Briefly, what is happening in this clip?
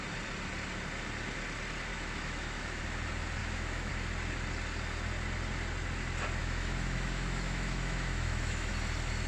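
Low vehicle engine rumble with a repeated high-pitched beeping, as of a reversing alarm.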